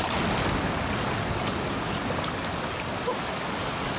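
Sea waves washing steadily over shoreline rocks, with a faint click near the start and a small knock about three seconds in.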